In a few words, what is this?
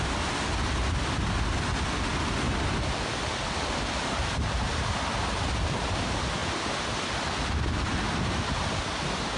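river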